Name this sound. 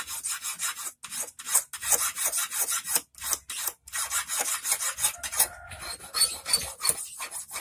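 metal file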